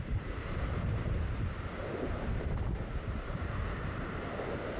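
Ocean surf washing and foaming against the rock ledge below, swelling and easing, with wind buffeting the microphone.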